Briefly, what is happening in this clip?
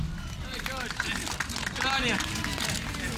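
An old artillery gun firing.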